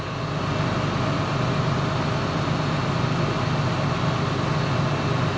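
Boat's engine running with a steady low hum.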